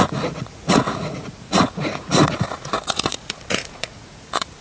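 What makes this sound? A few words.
ferro rod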